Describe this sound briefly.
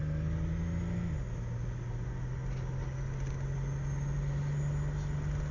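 Turbocharged Buick 3800 L36 V6 running under way, heard from inside the car's cabin.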